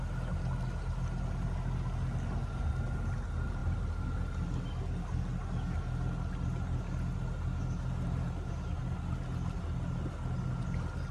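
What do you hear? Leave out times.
Small canal boat's motor running steadily under way, a low even hum with a faint steady whine, over the wash of water along the hull.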